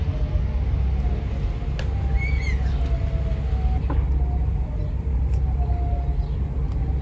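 Steady low background rumble with a faint wavering whine above it, a short chirp about two seconds in, and a few light clicks.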